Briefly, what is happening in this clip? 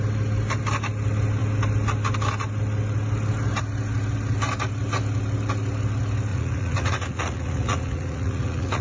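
Car engine idling with a steady low hum and irregular clicks and ticks over it: an engine noise whose source has not yet been found.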